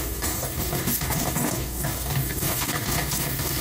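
Wire whisk beating batter in a stainless steel bowl: quick, light clicking of the wires against the metal, with the batter sloshing.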